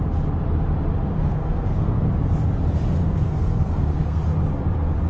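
Steady road and engine rumble inside a Honda's cabin while cruising at highway speed.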